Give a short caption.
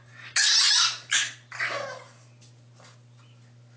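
Black French bulldog puppy crying.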